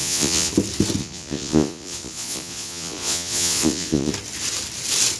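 Plastic shopping bags and packaged goods being handled, crinkling and rustling with irregular light knocks.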